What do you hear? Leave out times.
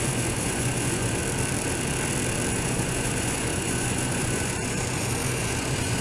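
Audible noise from ultrasonic transducer probes, driven by a function generator, vibrating the bench setup. It is a steady, dense noise with a constant high-pitched whine.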